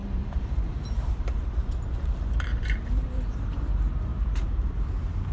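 Steady low outdoor rumble with a few sharp clicks, one of them a brief metallic clink about a second in.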